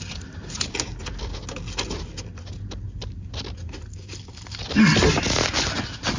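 Small clicks and rustling of fingers working a plastic two-stage-lock wiring connector and its harness on the engine intake, with a short louder noise about four and a half seconds in.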